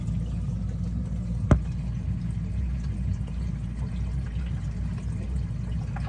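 Water running and splashing steadily in a saltwater aquarium's filter area as it overflows. A single sharp click comes about two seconds in, with a few fainter ticks near the end.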